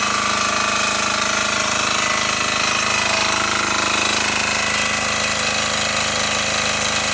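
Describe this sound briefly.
Lutian LTD5900E diesel generator's 7 hp single-cylinder engine running steadily at constant speed, a continuous hum with a steady whine on top.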